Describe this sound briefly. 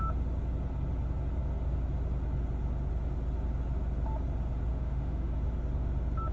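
A car engine idling steadily, heard inside the cabin. Over it come a few short, single beeps from a Yaesu FTM-400XD mobile radio as its touchscreen keys are pressed.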